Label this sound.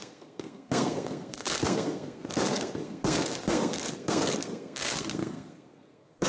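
firework cake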